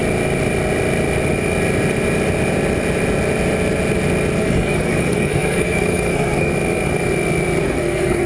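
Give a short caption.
Suzuki M800 V-twin motorcycle engine running steadily at cruising speed, heard from the rider's own bike, with wind rushing over the camera.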